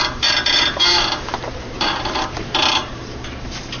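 Paper rustling as pages are handled and turned, in about five short rustles.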